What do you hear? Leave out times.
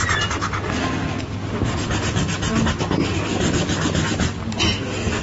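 Yellow marker scribbling on paper as a drawing is coloured in.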